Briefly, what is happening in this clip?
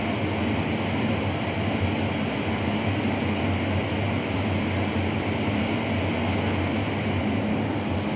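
A steady, unchanging low rumble with a hiss over it and a low hum running through it.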